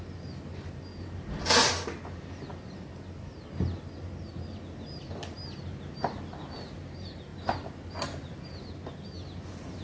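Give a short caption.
Wood and a metal bar clamp knocking and clicking as a thin wooden strip is clamped onto a bending form.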